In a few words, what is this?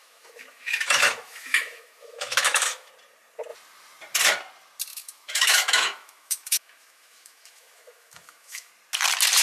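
clam shells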